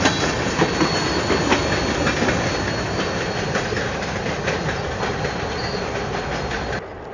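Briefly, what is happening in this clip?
Freight train of covered hoppers and tank cars passing close by: steel wheels clicking over the rail joints amid a steady rumble and rattle of the cars.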